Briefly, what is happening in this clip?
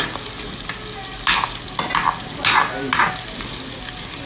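Diced bacon with green pepper and onion sizzling in a nonstick frying pan.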